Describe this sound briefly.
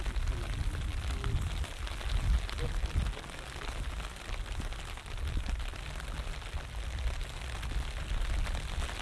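Light rain falling steadily, with many small drops ticking, under an uneven low rumble from wind on the microphone.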